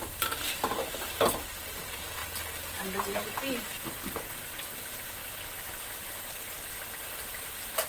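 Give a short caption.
Balinese spice paste (bumbu Bali) frying in a wok with a steady sizzle, while a metal spatula stirs and scrapes it, clinking against the pan now and then.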